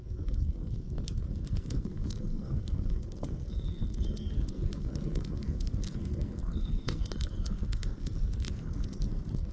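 Wood fire crackling steadily over a low rumble, with many sharp snaps. A bird gives a short two-note call, a high note stepping slightly lower, a few times about three seconds apart.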